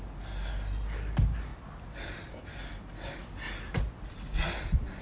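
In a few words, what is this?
breathing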